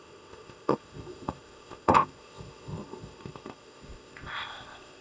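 Handling clicks and knocks as a card in a hard clear plastic holder is fished out of a hinged case box. There are a few separate sharp clicks, the loudest about two seconds in, and a soft rustle near the end.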